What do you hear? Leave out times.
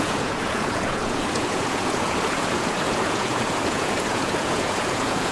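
A small mountain creek running, water spilling over a little rocky cascade in a steady rush.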